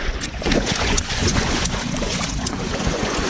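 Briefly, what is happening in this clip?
Water splashing and churning as a king salmon (chinook) thrashes in a landing net at the river's surface, over a steady rush of water noise.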